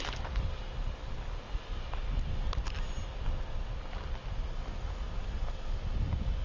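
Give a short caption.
Wind buffeting the microphone throughout.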